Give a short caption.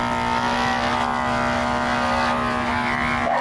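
Cordless pet clipper fitted with a 10 blade buzzing steadily as it shears a puppy's ear hair, its pitch wavering slightly as the blade works through the coat.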